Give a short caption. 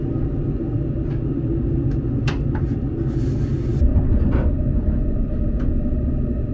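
Inside the passenger car of a Relay Kamome limited-express electric train: the steady low rumble of the train running on the rails.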